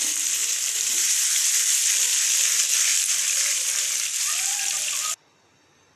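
Boiled potato cubes sizzling steadily in hot mustard oil with cumin seeds in a wok as they are tossed; the sizzle stops abruptly about five and a half seconds in.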